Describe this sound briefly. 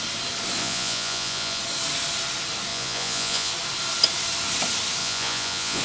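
Steady factory-floor machinery noise.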